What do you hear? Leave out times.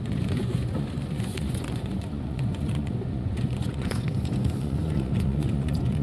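Steady low road and engine rumble heard inside the cabin of a moving car, with a few faint clicks.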